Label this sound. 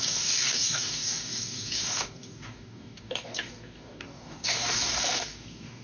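pouring water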